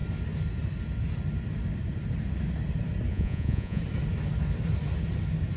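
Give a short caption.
Freight train cars rolling past at speed: a steady, loud rumble and clatter of steel wheels on the rails. It grows a little louder.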